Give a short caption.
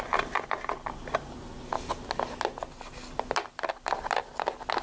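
Hard plastic Littlest Pet Shop figures handled and tapped against wooden doll-house furniture and floor: a long run of quick, irregular clicks.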